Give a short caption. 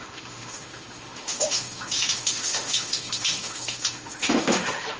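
Water being scooped from a bucket with a plastic dipper and poured over the body, splashing onto a concrete floor.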